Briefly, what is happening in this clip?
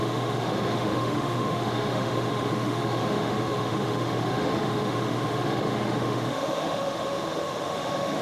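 Vertical milling machine running, its cutter machining a metal part held in a vise.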